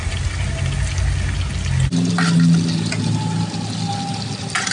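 Chicken sizzling faintly in a tawa pan on low heat, with a few light clicks as onion rings are laid around the edge of the pan.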